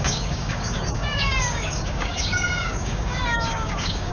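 A cat meowing faintly in the background, about once a second, each meow falling in pitch; the last one, near the end, is the loudest.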